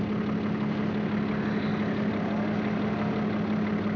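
Engine of an off-road 4x4 running steadily, a constant even hum with no revving.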